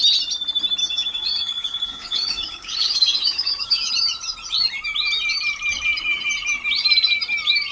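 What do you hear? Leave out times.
Timbrado español canaries singing: a continuous run of chirps, rolling trills and long held whistled notes.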